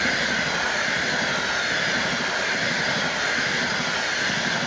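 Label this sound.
diesel locomotive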